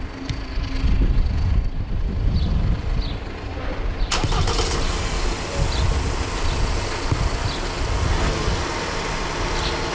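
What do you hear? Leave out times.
A motor vehicle engine running with a low rumble.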